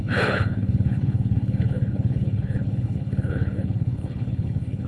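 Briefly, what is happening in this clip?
Small engine running steadily at an even pace, most likely a two-wheel hand tractor working the paddy fields. A few short higher sounds ride over it.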